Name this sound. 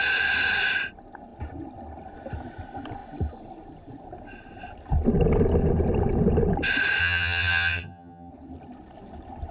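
scuba regulator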